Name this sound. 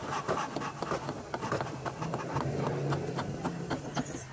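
hammer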